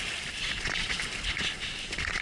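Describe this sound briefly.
Mountain bike rolling fast down a rocky, leaf-strewn dirt trail: tyres crunching over stones and leaves and the bike rattling, with clusters of sharp clicks and knocks.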